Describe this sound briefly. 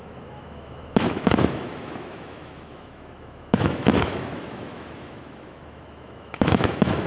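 Aerial firework shells bursting in rapid succession over a chain of repeating falling whistles.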